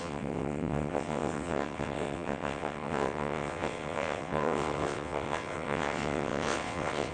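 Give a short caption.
Passenger train coach wheels running over rail joints and points with a clickety-clack, heard from the coach's open door.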